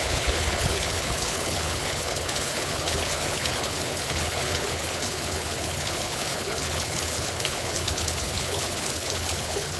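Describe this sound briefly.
Steady rain falling on a street and a parked car, an even continuous hiss.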